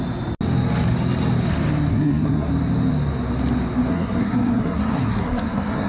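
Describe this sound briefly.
City transit bus engine running while under way, its pitch rising and falling as the bus speeds up and slows. It turns quieter later on.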